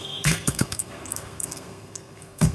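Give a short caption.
Typing on a computer keyboard: keystrokes in short bursts with pauses between.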